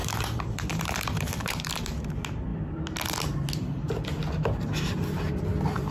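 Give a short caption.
Packaging crinkling and rustling in quick clusters as a small snack packet of raisins is picked up and handled.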